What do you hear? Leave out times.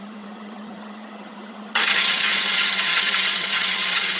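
Wire-feed welder arc welding steel.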